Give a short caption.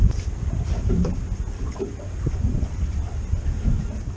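Wind rumbling on the microphone of an open boat on choppy water, with water lapping at the hull and a few faint knocks.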